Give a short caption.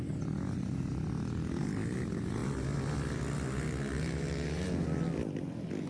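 Motocross dirt bikes racing on the track, their engines revving up and down.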